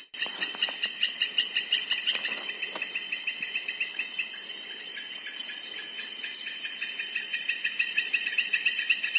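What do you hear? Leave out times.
Night chorus of crickets and other insects.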